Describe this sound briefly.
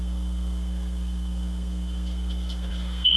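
Steady low electrical hum in the recording, made of several fixed pitches.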